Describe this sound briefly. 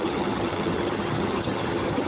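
Scissors snipping a small piece of HighGrip wig tape to trim it.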